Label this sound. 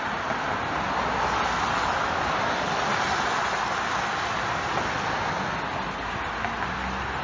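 car traffic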